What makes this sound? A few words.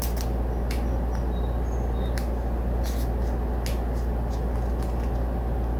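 cards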